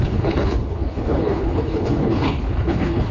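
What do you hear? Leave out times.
Electric commuter train's wheels clattering over points and rail joints, heard from the driver's cab.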